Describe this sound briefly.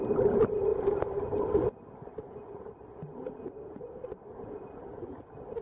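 Muffled underwater ambience picked up by a waterproof compact camera held below the surface: a steady low hum with water sloshing against the housing.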